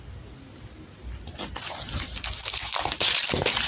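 A deck of tarot cards being shuffled by hand close to the microphone: a quick run of crisp papery flicks and slaps that starts about one and a half seconds in and grows louder.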